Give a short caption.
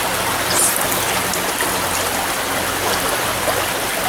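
Shallow stream riffle running steadily over rocks.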